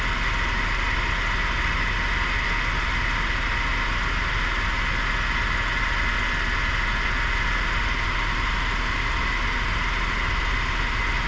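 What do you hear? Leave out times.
Helicopter in level flight heard from inside the cabin: a steady drone of turbine and rotor, with a constant high whine over it.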